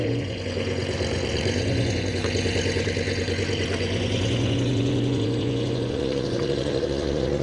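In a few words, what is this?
car engine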